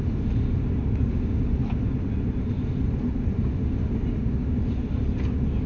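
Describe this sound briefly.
Steady, loud rumble of airliner cabin noise, engines and airflow heard from inside the cabin.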